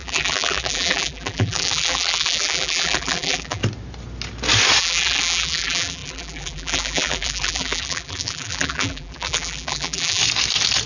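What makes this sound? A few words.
card pack wrapper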